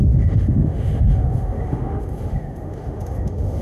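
Wind buffeting a phone microphone in uneven gusts, a low rumble with irregular thumps.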